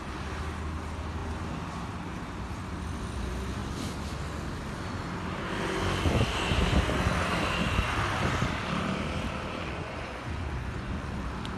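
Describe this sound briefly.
Road traffic noise: a steady low hum of car engines.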